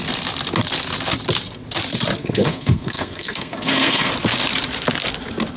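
Plastic poly mailer crinkling and rustling as it is handled, folded and sealed around a garment, with several sharp clicks and taps.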